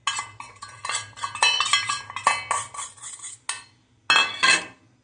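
Stainless-steel strainer bowl clinking and scraping against a pan as cornflour is tapped out of it onto soya chunks, a quick run of small metal taps. About four seconds in come two louder knocks as the bowl is put down.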